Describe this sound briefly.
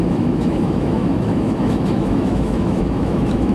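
Cabin noise of an Airbus A320 landing and rolling out along the runway with its spoilers up: a steady low rumble of engines, airflow and wheels.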